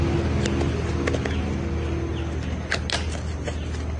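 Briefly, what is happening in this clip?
Paperboard retail box being opened by hand: light scraping and rubbing of the card flaps and tray.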